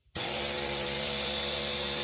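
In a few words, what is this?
air hammer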